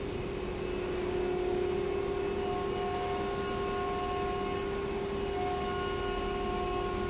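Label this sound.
CNC router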